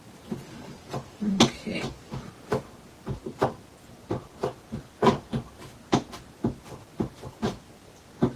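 Light, irregular taps and clicks, one to three a second, of stamping supplies being handled on a tabletop: an ink pad case moved and set down, and paper handled.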